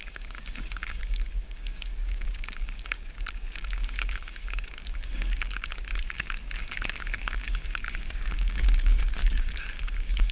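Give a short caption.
Snowboard sliding and scraping over snow on a descent, a steady crackly hiss with many small ticks, with wind rumbling on the microphone underneath.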